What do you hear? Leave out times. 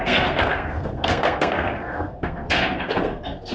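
Table football game in play: quick, irregular knocks and clacks as the ball is struck by the plastic figures and bounces off the table walls.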